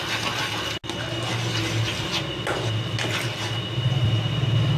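Peach jam bubbling in a pan as a wooden spatula stirs it, with two sharp knocks of the spatula against the pan about half a second apart a little past the middle. A steady low hum runs underneath.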